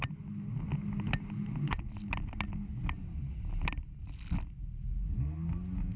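Jet ski engine running hard at speed over choppy water, with repeated sharp knocks as the hull slaps the chop. The engine pitch rises about five seconds in.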